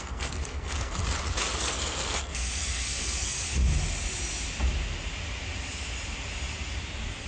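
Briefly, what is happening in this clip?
Street traffic noise.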